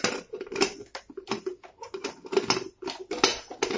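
Aluminium Prestige pressure cooker lid being fitted onto the pot and twisted shut: a run of irregular metal scrapes and clinks of lid against rim.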